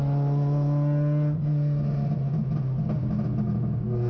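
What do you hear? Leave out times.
Race car engine heard from inside the stripped cockpit under hard driving. Its pitch climbs steadily under acceleration and drops back several times.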